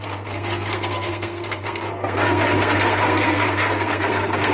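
Small drum mortar mixer turning, its blades churning a batch of mortar with a dense scraping, rattling noise. It comes in loud about two seconds in, over a steady low hum.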